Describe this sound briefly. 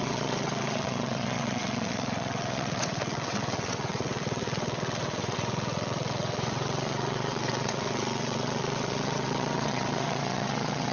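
Small off-road vehicle's engine running steadily as it is driven along a dirt trail.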